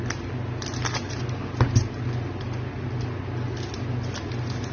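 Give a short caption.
Foil Panini Revolution WWE hobby pack crinkling and crackling as it is torn open and the cards are slid out.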